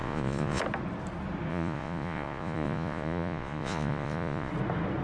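A few sharp knocks of wooden pallet slats being laid and stacked against one another, the loudest about half a second in, over a steady low rumble.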